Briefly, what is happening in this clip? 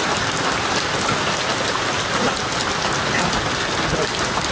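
Steady rain falling, a close patter of many small drops over an even hiss.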